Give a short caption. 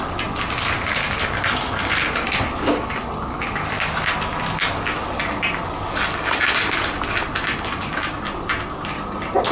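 Yorkshire terrier puppy eating dry kibble from a bowl: irregular small crunches and clicks of kibble being chewed and nudged against the bowl.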